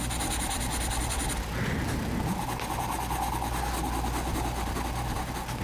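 Grey colouring pencil scratching lightly on drawing-pad paper in small, steady shading strokes. A single brief click comes about two and a half seconds in.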